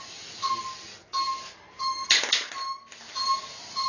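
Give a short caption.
Congo African grey parrot whistling over and over: a few long whistles that rise and level off.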